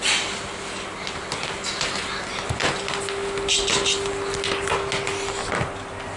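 A kitten's claws scrabbling and scratching on upholstery fabric: irregular light scratches and taps, busiest in the second half, over a faint steady hum.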